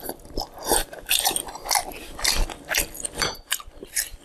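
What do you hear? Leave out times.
Close-up chewing of Fruity Pebbles, crisp rice cereal in milk, with many small irregular crunches and mouth sounds.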